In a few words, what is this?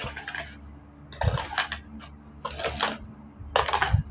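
broom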